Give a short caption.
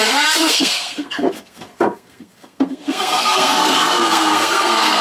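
Oscillating multi-tool buzzing as it saws through the bullnose of a stair tread, its pitch sagging as the blade bites.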